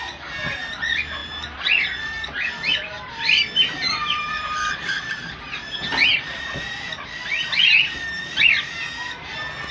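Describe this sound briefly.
A flock of caged cockatiels chirping and calling together, many short rising and falling calls overlapping without pause.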